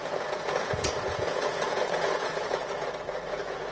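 Lottery ball-drawing machine running steadily, a continuous mechanical whir as the balls are mixed, with a brief low thump about a second in.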